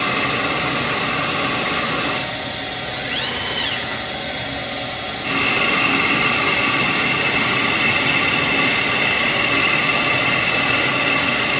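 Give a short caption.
Shopmaster Mill Turn CNC lathe turning a 1-inch aluminium rod dry, with no lubricant.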